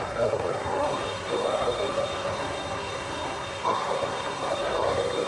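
Wild boar sow and piglets grunting softly and repeatedly while rooting, short low calls coming irregularly, closer together and a little louder in the second half.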